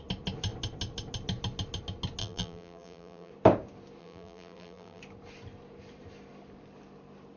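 A metal utensil clinking rapidly against a stainless steel pot holding thick hot process soap, about nine strokes a second for roughly two and a half seconds. Then one sharp knock about three and a half seconds in.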